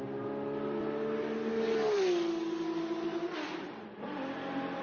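Racing car engine running at high revs. Its pitch falls about two seconds in, then holds steady.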